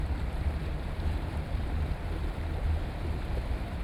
The sound of water, Sony PCM D50 + Soundman OKM II
Taoyuan City, Taoyuan County, Taiwan, 11 September 2013